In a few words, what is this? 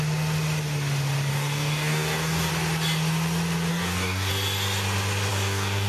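engine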